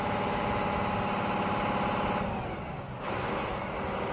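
Volvo A40F articulated dump truck's diesel engine running, with a steady high whine over the engine note while its dump body is raised and lowered by hydraulics. About two and a half seconds in the sound briefly thins and drops, then picks up again.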